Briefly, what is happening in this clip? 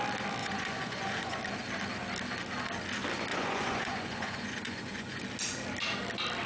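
A schnoodle's claws clicking and tapping on a hard floor as it shifts its feet and walks about.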